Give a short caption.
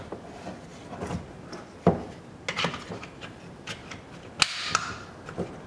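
Fast-forwarded handling of plastic car door-panel trim: scattered sharp clicks, knocks and rattles as the door-pull trim and its screws are fitted.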